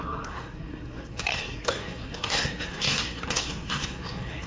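A dog biting and chewing a stick of raw celery, with sharp, irregular crunches from about a second in.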